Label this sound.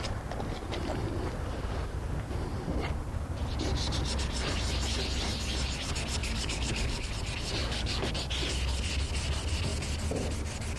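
sandpaper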